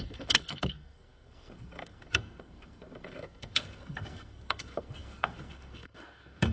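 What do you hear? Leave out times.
Irregular clicks, knocks and rattles of plastic dashboard trim and wiring connectors being handled and unplugged while a Toyota MR2's instrument cluster is worked loose with hand tools.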